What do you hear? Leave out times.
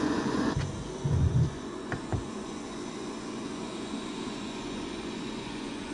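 Xiaomi Mi Robot Vacuum Mop Pro robot vacuum running, its suction fan and brushes making a steady whir with a few low thumps.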